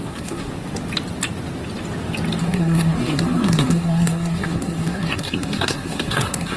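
A thin stream of water trickling faintly into the plastic water tank of a Huina 1561 RC fire truck, with small scattered drips; a faint low hum joins for a couple of seconds midway.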